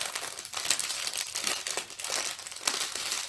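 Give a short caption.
Plastic packaging of a diamond painting kit crinkling and rustling as it is handled, a continuous crackle of many small clicks.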